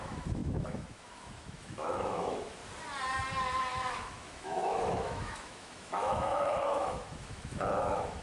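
Steller sea lion mother and her newborn pup calling back and forth: a series of about seven drawn-out calls, each up to about a second long, with short gaps between them.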